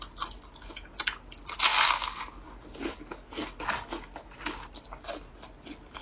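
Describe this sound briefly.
Close-miked eating sounds.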